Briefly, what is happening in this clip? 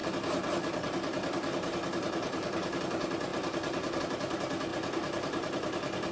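Home embroidery machine stitching steadily at speed.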